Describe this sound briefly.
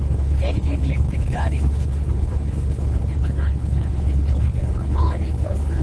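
Steady low rumble of a moving bus's engine and road noise, heard from inside the cabin.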